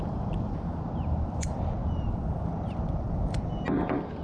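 A few sharp clicks and knocks, the loudest about four seconds in, as weeds and debris are pulled off a magnet-fishing magnet, over a steady low background rumble.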